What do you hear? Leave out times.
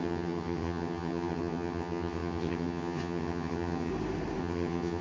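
Diesel engines of a backhoe loader and a Mahindra 475 DI farm tractor running steadily, with a few knocks as the loader works soil into the tractor's trolley.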